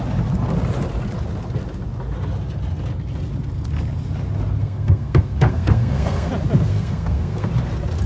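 Engines of old cars racing past on a dirt track, a steady low rumble, with a few sharp knocks about five to six seconds in.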